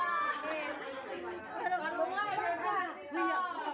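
Several people talking over one another: lively chatter.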